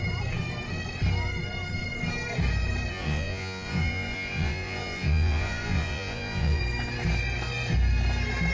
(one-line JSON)
{"title": "Westville Canada Day Parade, July 1st 2010 11.30hrs", "date": "2010-07-01 11:30:00", "latitude": "45.56", "longitude": "-62.71", "altitude": "68", "timezone": "America/Halifax"}